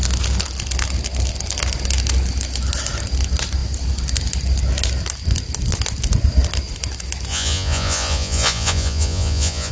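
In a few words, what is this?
charcoal fire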